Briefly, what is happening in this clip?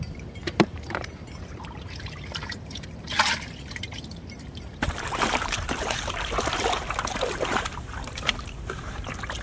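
Water splashing and sloshing in irregular bursts, from hands working in a flooded mud trap hole and in a bucket of water holding snakehead fish.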